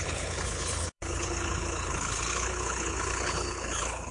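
Diesel engines of a Mahindra 575 DI and a Swaraj 855 tractor running steadily together, hitched in tandem to pull a mud-stuck loaded trolley. The sound breaks off for a split second about half a second in.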